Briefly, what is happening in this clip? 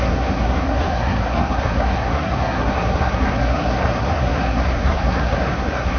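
Diesel locomotive running steadily: a low, even rumble with a thin steady whine over it.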